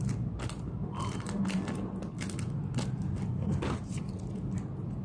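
Fingers pressing and handling a homemade pop-it fidget toy, making a string of irregular small clicks and crackles, with one sharper click about one and a half seconds in.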